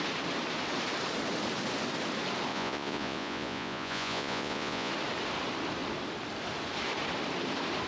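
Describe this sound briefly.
Waves breaking and washing on a shingle beach, rising and falling, with wind buffeting the microphone.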